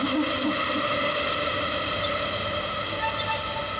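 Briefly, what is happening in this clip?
A steady hiss like escaping steam.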